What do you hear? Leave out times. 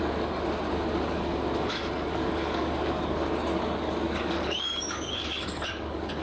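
John Deere farm tractor engine running steadily while its bale-grab attachment picks up and carries a small square bale.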